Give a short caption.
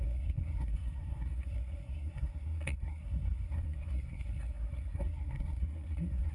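Suzuki Samurai 4x4 crawling at low speed along a muddy off-road trail: a steady low engine and drivetrain rumble, with a few brief knocks as the vehicle jolts over ruts.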